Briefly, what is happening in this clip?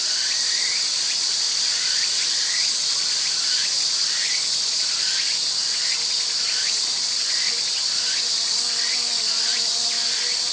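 Steady high-pitched chorus of summer insects.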